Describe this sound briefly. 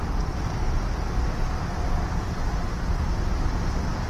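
Steady low rumbling outdoor background noise.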